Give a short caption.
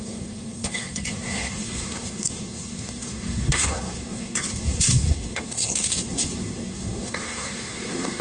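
Mini samosas deep-frying in hot oil in an iron karahi, a steady sizzle.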